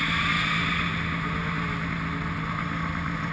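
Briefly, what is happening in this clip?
Snowmobile engines idling steadily.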